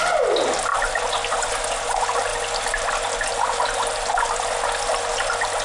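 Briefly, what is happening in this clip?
Aquarium water trickling and bubbling, a steady hiss dotted with many small pops.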